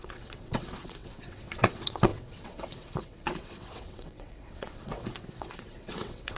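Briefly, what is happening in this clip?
Hands kneading a large mass of bread dough in a plastic basin: irregular soft slaps and squelches.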